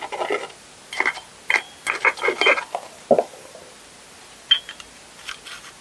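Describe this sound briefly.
Scattered light clicks, taps and scrapes of an old steel gate lock and its parts being handled while being oiled.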